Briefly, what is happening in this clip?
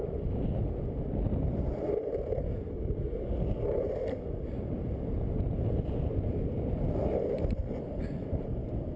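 Longboard rolling fast on asphalt.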